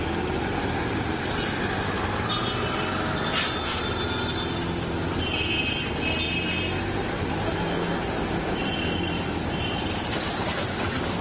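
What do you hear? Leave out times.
Auto-rickshaw engine running under way amid street traffic.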